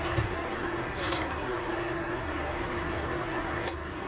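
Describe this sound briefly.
Steady mechanical kitchen hum with one constant low tone. A few light clicks and knocks come over it as cooking oil is poured from a plastic bottle into an empty steel wok.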